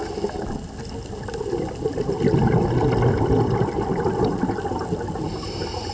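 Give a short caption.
Scuba diver breathing through a regulator underwater.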